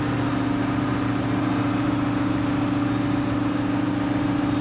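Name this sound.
crane engine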